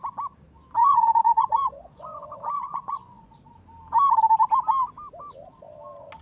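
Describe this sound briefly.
A local zebra dove (perkutut) cooing with a big voice: rolling phrases of quick staccato coos.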